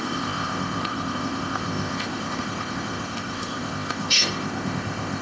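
Dover hydraulic elevator cab running downward: a steady low rumble with a faint steady whine, and a brief high-pitched chirp about four seconds in.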